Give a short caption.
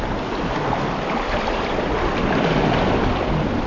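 Sea water washing against the shore rocks, a steady rushing noise with no distinct strokes.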